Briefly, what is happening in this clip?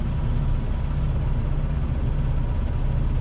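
Seoul city bus running, heard inside the cabin from the rear seat: a steady low engine and road rumble with a faint steady high tone over it.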